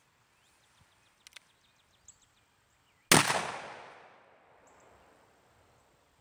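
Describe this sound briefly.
A single shot from a Ruger Old Army cap-and-ball revolver firing a 130-grain .36 conical in a .45 sabot over 35 grains of Triple Seven powder.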